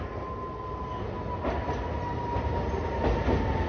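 Hiroden 'Green Liner' articulated streetcar running past close by: a rumble of steel wheels on the rails that grows louder as it nears. Over it sits a steady whine that slides slightly lower in pitch, with a couple of knocks as the wheels cross the rail joints.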